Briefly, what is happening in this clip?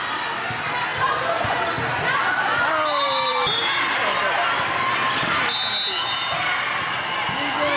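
Indoor volleyball play echoing in a gymnasium: the ball being struck, with short high squeaks that fit sneakers on the court. Players and spectators talk and call out throughout, no words standing out.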